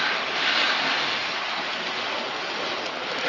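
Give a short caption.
Model railway train, an E412 electric locomotive with a short rake of sliding-wall wagons, running along the track with a steady rumble of motor and wheels on the rails.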